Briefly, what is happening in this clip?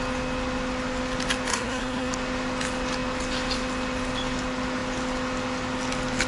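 A steady low machine hum, one constant drone with a higher tone above it, under faint, scattered clicks and scrapes of a knife filleting a fish on a stone cutting board.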